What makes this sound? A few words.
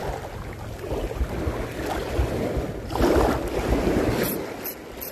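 ocean waves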